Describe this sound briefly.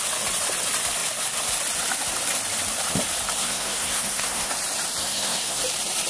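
Small waterfall pouring onto rock into a stream pool: a steady, unbroken hiss of falling water.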